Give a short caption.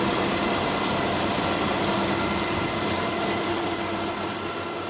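Drive-through truck wash running on a refuse truck: water spray hissing steadily over the body while the rotating brushes and their hydraulic drive add a steady mechanical hum.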